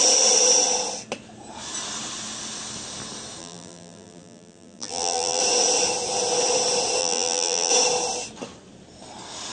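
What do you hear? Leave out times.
Two long, deep inhalations through a gas-and-air (Entonox) demand valve, each drawing a loud, steady hiss, with quieter breathing out in between.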